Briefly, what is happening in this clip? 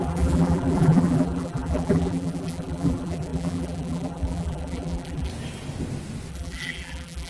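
Thunder.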